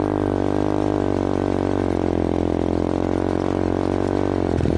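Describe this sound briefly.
Yamaha Warrior 350 ATV's single-cylinder four-stroke engine running under load while towing a snowboarder on a rope.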